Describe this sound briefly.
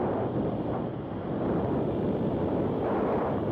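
Riding noise from an onboard camera on a vehicle at road speed.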